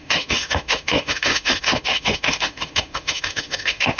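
Wooden spoon stirring and mashing crushed Oreo cookies soaked in milk in a ceramic bowl: quick, irregular clicks and scrapes of the spoon against the bowl and the wet crumbs, several a second.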